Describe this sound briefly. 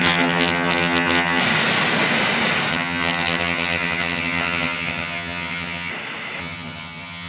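A PKP EN57 electric multiple unit passing on a far track.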